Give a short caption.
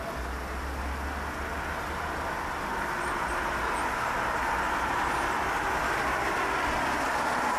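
Distant, steady rushing rumble of an Airbus A320 airliner's jet engines at cruise altitude, heard from the ground.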